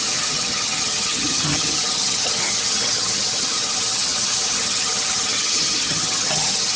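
Kitchen faucet running steadily, its stream splashing into a stainless-steel sink and onto a baby sitting in it.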